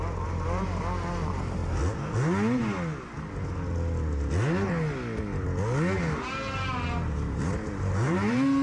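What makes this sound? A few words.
snowmobile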